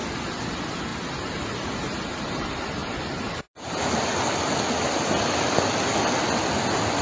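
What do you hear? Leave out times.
Rushing floodwater.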